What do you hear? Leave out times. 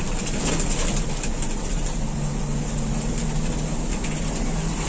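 Intercity bus cabin noise while driving at speed: a steady engine drone under road and wind noise.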